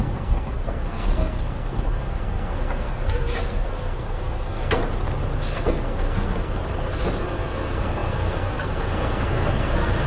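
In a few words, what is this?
truck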